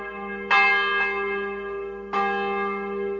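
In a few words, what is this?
bell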